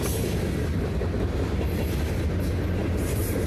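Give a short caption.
Freight cars of a long manifest train, tank cars and covered hoppers, rolling past at close range: a steady low rumble of steel wheels on rail, with brief high-pitched sounds from the wheels now and then.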